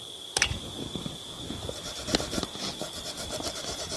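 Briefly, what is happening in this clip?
Green bananas being grated by hand on a metal grater.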